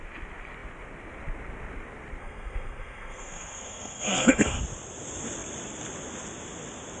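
Steady hiss of shallow sea water lapping, with low wind rumble on the microphone. A short shout rings out about four seconds in.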